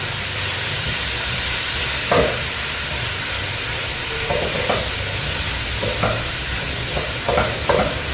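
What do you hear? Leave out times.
Chopped collard greens sizzling as they sauté in lard with garlic and onion in a nonstick pot, stirred with a spatula. A steady frying hiss.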